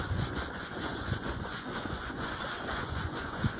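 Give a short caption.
Horse moving at speed through woodland, heard from the saddle: rapid hoofbeats on the soft forest floor under a constant noisy rush.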